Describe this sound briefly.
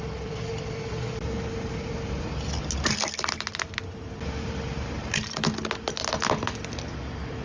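Car tyre rolling over and crushing hard plastic.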